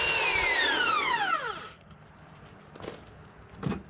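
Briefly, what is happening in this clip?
RIDGID 600-I hand-held power drive cutting a thread on iron pipe held in a pipe vise, run dry without thread-cutting oil.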